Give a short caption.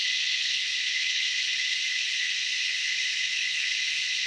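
Cicadas singing in chorus: a loud, steady, high-pitched buzz with a clear whistle-like tone running through it.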